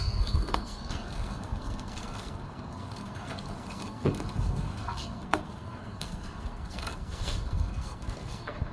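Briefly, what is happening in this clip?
Thin bamboo strips clicking, scraping and rustling against one another as they are threaded over and under by hand in weaving, in irregular light clicks.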